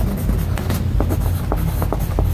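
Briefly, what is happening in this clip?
Pencil writing on paper: faint scratching strokes with scattered light ticks as the point touches down and lifts between letters.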